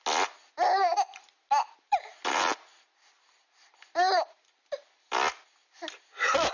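A baby laughing in short, separate bursts of giggles, with sharp breathy bursts between them. The longest and loudest run of laughter comes near the end.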